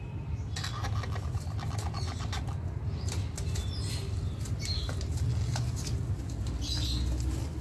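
Rustling and light clicking as an Indian ringneck parakeet clings to and climbs on a wire cage, over a steady low rumble. Short high squeaks come about five seconds in and again near the end.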